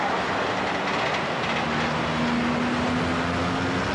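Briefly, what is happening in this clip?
City street traffic noise: a steady rush of passing vehicles.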